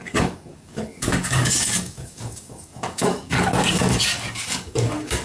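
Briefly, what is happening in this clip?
Thin stainless-steel panels of a Lixada folding camping firebox clinking, scraping and clicking together as they are handled and slotted into place, in irregular bursts with a few sharper metal knocks.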